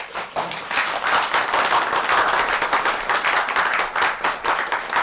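A roomful of people applauding: a few scattered claps at first, swelling within about a second into steady, dense hand-clapping.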